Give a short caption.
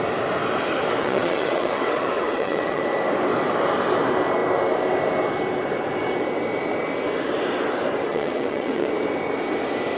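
Embraer KC-390's twin IAE V2500 turbofan engines running at taxi power.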